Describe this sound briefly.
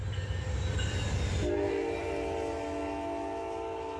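Locomotive multi-chime air horn sounding in long blasts as a train approaches.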